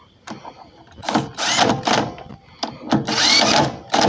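Cordless impact tool driving the gearbox cover bolts home in two bursts, its motor whine rising as it spins up, with a short third burst near the end.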